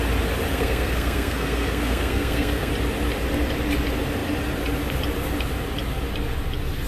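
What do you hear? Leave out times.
2014 Cadillac CTS's 2.0-litre turbocharged four-cylinder engine idling steadily.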